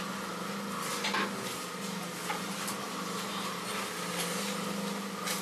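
Potter's wheel motor humming steadily, with a few light knocks over it; the loudest knock comes about a second in.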